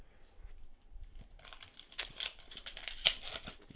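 Foil wrapper of a Pokémon trading-card booster pack crinkling and tearing as it is opened by hand: a dense run of crackles from about halfway through, after a few quieter handling sounds.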